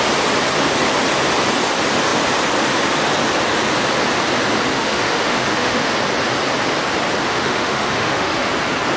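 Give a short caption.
Waterfall water cascading over rock ledges: a steady rushing noise.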